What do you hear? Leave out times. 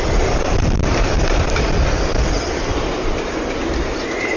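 Storm-force wind gusting hard over the microphone with a deep, buffeting rumble, and a thin wavering whistle from the boats' rigging now and then.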